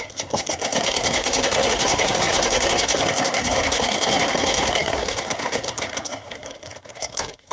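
Sewing machine stitching gota trim onto a fabric strip: a rapid, even run of needle strokes that builds up, holds for a few seconds and slows to a stop about five and a half seconds in. A few scattered light clicks follow.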